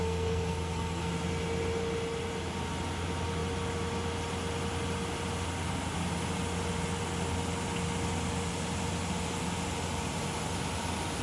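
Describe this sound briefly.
Isuzu-chassis Victory Mark III regenerative-air street sweeper running, its engine and vacuum blower making a steady drone with a held whine, slowly getting a little quieter.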